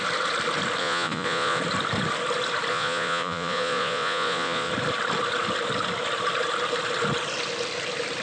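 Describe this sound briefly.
Steady trickle of running water at a pond.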